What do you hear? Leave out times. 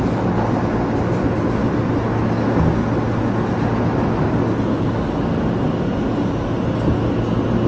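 Inside an R160 subway car running along the track: a steady rumble of steel wheels on rail under a constant drone from the car's running gear, with a few faint clicks.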